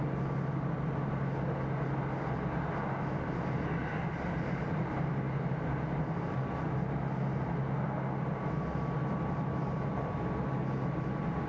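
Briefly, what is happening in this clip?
Onboard running sound of a Kintetsu 5211-series electric train, from motor car Mo 5261, at steady speed: a continuous low rumble of wheels on rail and running gear, with a faint whine that fades in and out and occasional clicks.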